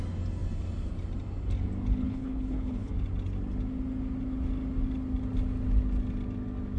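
In-cabin sound of a 2015 Toyota Prius driving up a steep, winding paved road: a steady low rumble of road and drivetrain. A steady hum joins about one and a half seconds in, breaks off briefly, then returns.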